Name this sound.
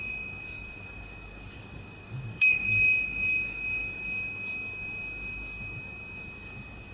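tingsha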